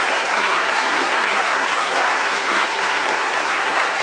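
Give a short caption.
Applause from a large seated audience, many hands clapping at a steady level.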